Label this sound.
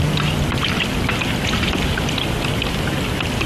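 water lapping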